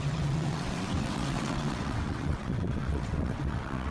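A motor vehicle on a city street: a steady engine hum, then louder low rumbling in the second half.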